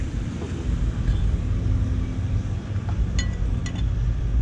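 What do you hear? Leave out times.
Floodwater swirling and draining into a blocked curb culvert as it is being cleared, a steady rushing with a low rumble underneath. Scattered sharp knocks of a hammer striking debris and concrete at the drain mouth.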